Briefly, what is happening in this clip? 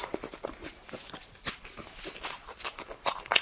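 Spoon scraping and clicking against a clear plastic dessert box as soft strawberry cream cake is scooped out.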